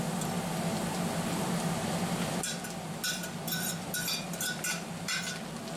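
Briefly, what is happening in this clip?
Shredded chicken sizzling as it lands in a frying pan of hot oil, carrot and onion, with a steady frying hiss.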